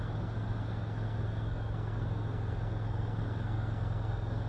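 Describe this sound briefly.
Yamaha Roadliner's V-twin engine running steadily, a loud low hum that holds its pitch.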